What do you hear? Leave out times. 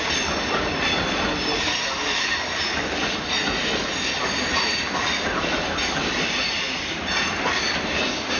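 A long rake of bogie hopper wagons rolls past steadily on curved track. Its wheels squeal with a thin high ringing and clatter over the rail joints in a continuous noise.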